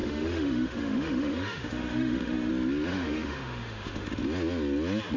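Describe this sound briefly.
Dirt bike engine revving up and down in repeated bursts.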